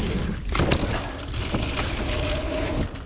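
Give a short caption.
Kona Mahuna hardtail mountain bike ridden fast down a dirt trail: wind rushing over the camera microphone, tyres rolling over the dirt and the bike rattling over bumps. A steady hum comes and goes, and the noise drops out briefly a few times.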